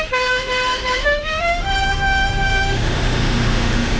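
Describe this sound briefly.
Tractor engines running as a line of tractors drives past one after another.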